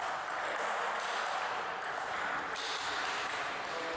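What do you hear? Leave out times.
Table tennis balls clicking rapidly on tables and bats in rallies, from several tables at once in a sports hall, with people's voices in the background.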